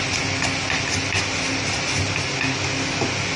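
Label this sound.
wooden ruler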